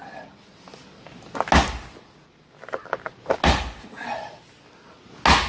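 Splitting maul striking the end of a dry black locust round: three sharp blows about two seconds apart. The maul bounces off without sticking in, the sign of very hard, dense wood.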